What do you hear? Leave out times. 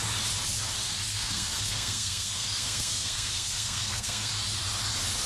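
Automotive paint spray gun hissing steadily as it sprays paint.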